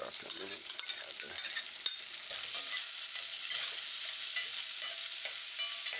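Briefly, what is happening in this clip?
Onions, garlic and scallion sizzling in hot oil in a metal pot, with scattered knocks and scrapes of stirring against the pot.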